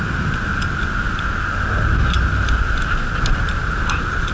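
Two dogs play-wrestling close by on grass, heard as scattered light ticks and clicks over a steady hiss and low rumble.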